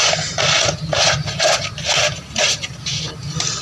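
Hard plastic drinker parts handled and turned in the hands: a run of short scrapes and clicks, about two a second.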